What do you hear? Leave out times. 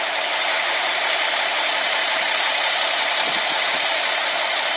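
Diesel engines of a two-car JR KiHa 47 railcar train running under power as it pulls away.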